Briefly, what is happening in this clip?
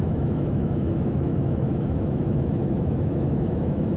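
Aircraft cabin noise during the approach to landing: the engines and rushing air make a steady, loud noise.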